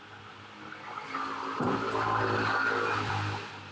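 A motor vehicle passing, its engine hum swelling and fading over about two and a half seconds, with a sudden knock about two seconds in.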